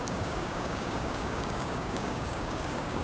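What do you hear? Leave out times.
Gentle, steady rain: an even hiss with scattered sharp ticks of single drops.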